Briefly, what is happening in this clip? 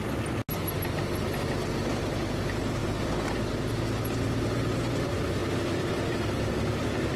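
A truck's engine running steadily while driving on the highway, with tyre and road noise.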